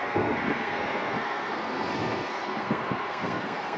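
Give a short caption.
The CFM56-7B turbofan engines of a Boeing 737-900 on final approach, a steady rushing jet noise with irregular low rumbling.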